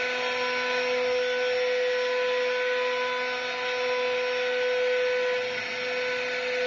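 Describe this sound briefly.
Multi-head 4-axis CNC wood router running, its spindles giving a steady whine while the bits carve rotating wooden blanks, over the noise of the cutting.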